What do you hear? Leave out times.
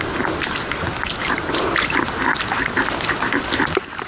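Footsteps wading through a shallow, sandy stream: small irregular splashes and sloshes of water.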